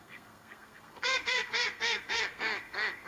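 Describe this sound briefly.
Flock of mallards calling: soft chuckling calls, broken by two runs of loud, evenly spaced quacks, about eight or nine each.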